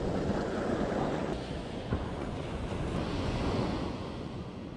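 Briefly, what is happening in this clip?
Ocean surf breaking and washing up the beach, with wind buffeting the microphone.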